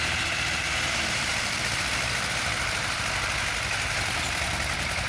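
Farm tractor diesel engine running steadily at a constant speed, with no revving.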